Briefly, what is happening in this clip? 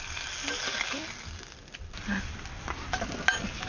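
Slices of meat sizzling in a stainless steel frying pan, a steady hiss broken by sharp clicks of metal utensils against pan and bowl.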